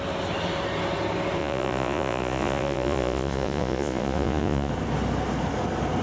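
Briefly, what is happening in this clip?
PKP class SU45 diesel locomotive passing with a train of double-deck coaches. The engine note comes first.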